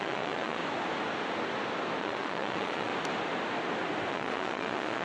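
A steady, even rushing noise with no separate events in it.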